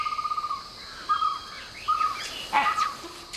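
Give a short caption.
Jungle birds calling in alarm at a king cobra.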